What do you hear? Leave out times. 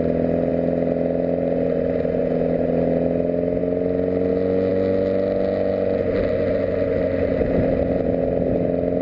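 Kawasaki ZX-6R inline-four motorcycle engine heard onboard while riding.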